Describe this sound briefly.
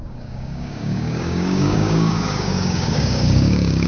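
A 1972 Fiat 500 L's air-cooled two-cylinder engine running through an Alquati aftermarket exhaust as the car accelerates toward and past, inside a covered parking garage.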